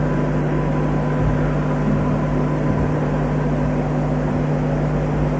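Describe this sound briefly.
Steady low hum and hiss of the room and recording chain, with no speech.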